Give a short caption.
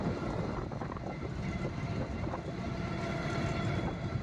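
Combine harvester's diesel engine and machinery running loudly and steadily as the machine drives along a road.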